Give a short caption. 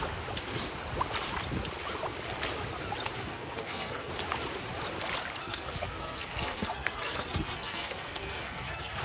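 A flock of gulls and terns calling, with scattered squawks over a steady background of wind and water.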